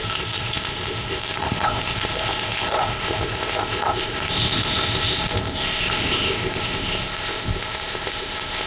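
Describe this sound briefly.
Slices of meat frying and sizzling in a frying pan set on a homemade wood-burning rocket stove.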